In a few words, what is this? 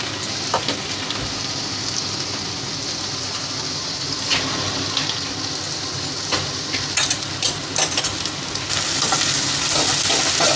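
frying onions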